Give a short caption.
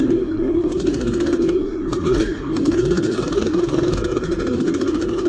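1983 Maico 490's single-cylinder two-stroke engine running under load on a trail ride, its pitch rising and falling with the throttle.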